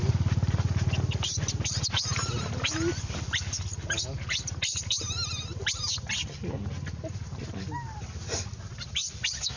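Baby macaque screaming in distress: a run of very high-pitched, arching shrieks in quick succession, then a short second run near the end. A low steady hum fades out in the first second or two.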